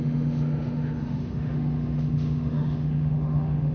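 Steady low hum of a large store's background, with a rumble underneath.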